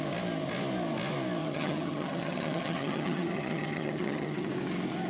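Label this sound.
scooter engine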